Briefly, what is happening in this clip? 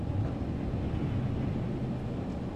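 Loader tractor's engine running steadily under load while it pushes snow with the front bucket, heard from inside the closed cab.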